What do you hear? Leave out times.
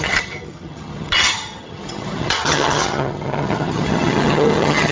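Metal clinking, rattling and knocking of hand tools and fasteners as a fence rail is adjusted and bolted onto a table saw, with many sharp clicks and short scraping stretches.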